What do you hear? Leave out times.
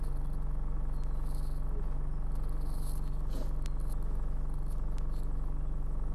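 Steady low drone of a bus's engine and running gear, heard from inside the passenger saloon, with a few faint light clicks over it.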